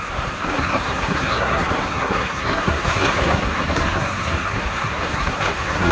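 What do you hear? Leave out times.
Steady wind buffeting the microphone over water rushing along the hull of a sailboat under way.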